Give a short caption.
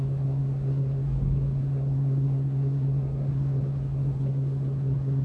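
Helicopter engine and rotor noise heard inside the cabin: a loud, steady drone with a strong constant low hum.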